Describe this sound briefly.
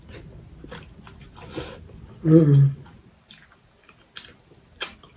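Close-miked eating sounds: wet chewing, lip smacks and mouth clicks on crawfish and boiled egg dipped in garlic butter sauce.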